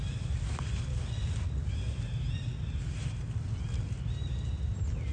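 Outdoor ambience of steady low rumble with many short, high chirping animal calls repeating throughout, and a single sharp click about half a second in.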